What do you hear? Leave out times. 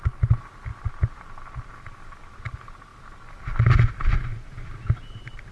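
Knobby mountain-bike tyres rolling over gravel, with a steady rushing noise and irregular low thumps and knocks as the bike jolts over bumps.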